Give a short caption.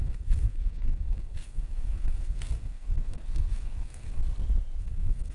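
Wind buffeting the microphone, a heavy, gusty low rumble, with a few faint clicks and rustles of grass and plants being handled.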